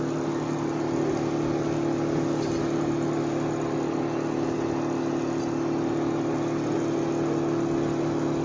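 Steady hum of an induction cooktop running under a nonstick pan, its cooling fan and coil giving a constant low drone with an even hiss. A few faint scrapes from a wooden spatula stirring thick besan dough come through, and the sound cuts off abruptly near the end.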